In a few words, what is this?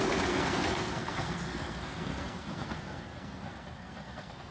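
diesel locomotive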